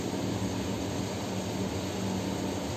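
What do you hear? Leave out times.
Steady mechanical drone carrying a low, even hum.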